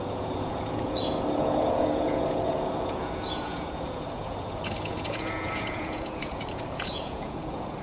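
Short, high bird call notes repeated every two to three seconds over a low steady hum, with a run of light clicks and rustling about five seconds in.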